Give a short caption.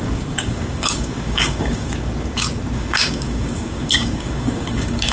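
Close-miked chewing of a soft, sticky brown Filipino rice cake (kakanin): a string of sharp wet mouth clicks and smacks at irregular intervals.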